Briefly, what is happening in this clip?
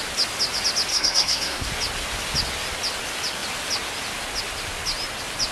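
Baya weaver chirping.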